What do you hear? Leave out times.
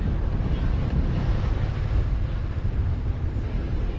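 Off-road SUV driving slowly on a dirt trail: a steady low rumble of engine and tyres on dirt.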